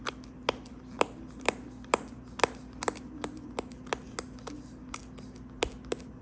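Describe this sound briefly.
Flint knapping on heat-treated Flint River chert.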